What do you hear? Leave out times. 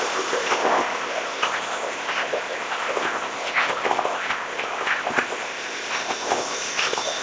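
Shallow mountain creek running and splashing over rocks.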